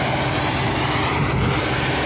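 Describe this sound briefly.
Combine harvester's engine and threshing machinery running steadily while it cuts wheat, with a low drone under a broad rushing noise, growing fainter as the machine draws away.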